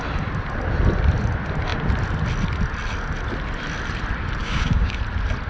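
Wind buffeting the microphone over water washing and splashing along a kayak's hull, as a hooked jack crevalle tows the kayak through choppy water.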